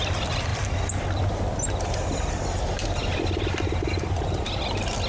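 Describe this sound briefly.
Riverbank ambience.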